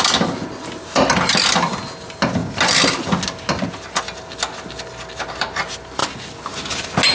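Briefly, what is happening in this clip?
Socket ratchet wrench clicking in short, irregular runs with pauses between, loosening the shift lever and shifter bolts on a Ford E4OD automatic transmission.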